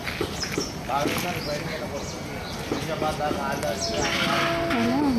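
People's voices talking in the background, with a long drawn-out vocal call from about three and a half seconds in that dips and rises in pitch at its end.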